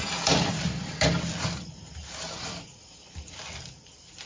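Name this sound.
spatula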